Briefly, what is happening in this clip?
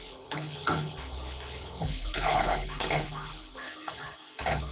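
Spatula scraping and stirring chopped onions, garlic and green chillies frying in hot oil in a kadai, with the oil sizzling.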